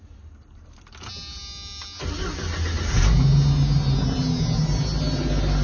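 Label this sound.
car engine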